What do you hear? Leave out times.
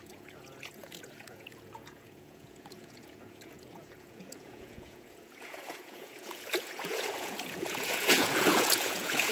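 Choppy lake water lapping and splashing against shoreline rocks.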